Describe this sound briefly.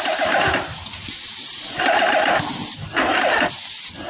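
Graco Magnum ProX19 airless paint sprayer's gun spraying paint onto a wall, hissing in bursts as the trigger is pulled and released.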